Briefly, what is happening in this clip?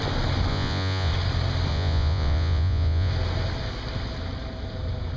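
Tow boat engine running steadily at skiing speed, with wind on the microphone and wake hiss.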